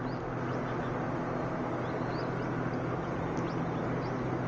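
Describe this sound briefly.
A DF200 diesel locomotive hauling a freight train approaches, its engine drone growing steadily louder. Small birds chirp in the background.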